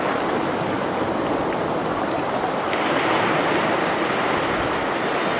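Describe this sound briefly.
Recorded ocean surf: waves washing in and drawing back in slow swells, the sound rising and easing several times.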